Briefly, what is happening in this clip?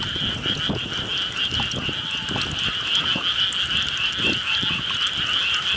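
Japanese tree frogs calling in a dense chorus, a rapid run of calls pitched high and steady.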